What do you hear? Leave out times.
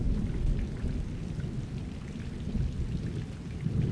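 Thunderstorm.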